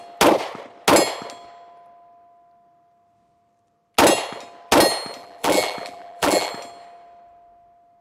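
Seven 9mm pistol shots from a Taurus GX4 XL, each answered by the ring of a struck steel target. Three shots come in quick succession, then after a pause of about three seconds four more come about two-thirds of a second apart. The clear ring hangs on after each hit.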